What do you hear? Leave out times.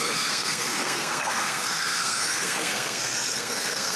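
Several 1/10-scale electric 2WD RC buggies with 17.5-turn brushless motors racing on dirt: a steady high hiss of motor whine and tyres on the track, with high whines that rise and fall as the cars accelerate and slow.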